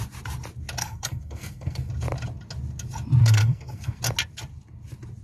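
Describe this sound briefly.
A wrench working loose the brake booster's mounting nuts behind the brake pedal bracket: irregular metallic clicks and scraping.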